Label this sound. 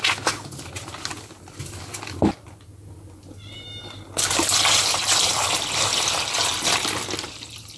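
water pouring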